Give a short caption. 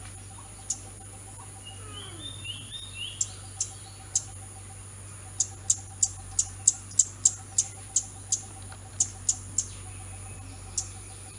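Insect and bird chorus: a steady high-pitched insect buzz throughout.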